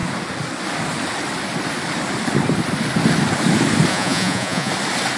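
Wind buffeting the microphone in uneven low gusts over the steady rush of sea water along the hull of a sailing yacht under sail, with no engine running.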